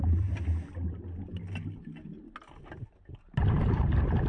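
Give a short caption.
Scuba regulator breathing heard underwater.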